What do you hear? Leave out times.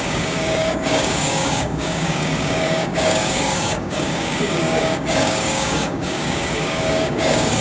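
Direct-to-garment T-shirt printer with an Epson DX5 print head printing: the carriage shuttles back and forth across the shirt in an even, repeating rhythm, with a thin high whine running steadily underneath.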